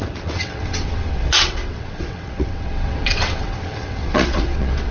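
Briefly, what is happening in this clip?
Cordless drill-driver running in short bursts, backing screws out of a microwave oven's magnetron mounting, with sharp knocks and clanks of metal parts being handled as the magnetron is worked loose. A steady low hum runs underneath.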